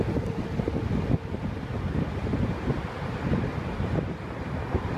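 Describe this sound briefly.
Steady wind and road noise from travelling at speed along a highway.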